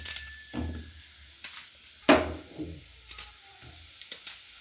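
Cut onion pieces being dropped into a metal kadai, a string of knocks on the pan, the loudest a little past halfway, over a steady hiss.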